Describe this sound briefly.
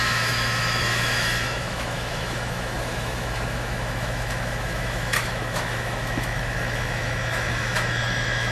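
Outdoor central air-conditioner condenser unit just started and running: a steady low hum of the compressor and condenser fan.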